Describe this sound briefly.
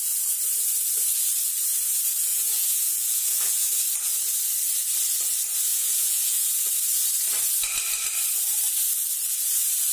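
Finely grated food sizzling in hot oil in a kadai while a spatula stirs it, with repeated scrapes and light knocks of the spatula against the pan.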